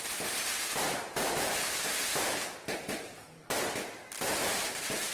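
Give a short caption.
Fireworks going off overhead in rapid succession.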